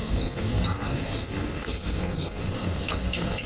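Pond-side ambience of a steady, high insect drone with a bird's quick, high chirps repeated many times over it.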